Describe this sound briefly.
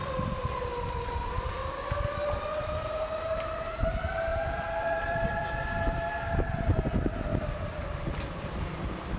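A siren wailing, its pitch sliding slowly down and back up before it fades, over the steady low rumble of street traffic.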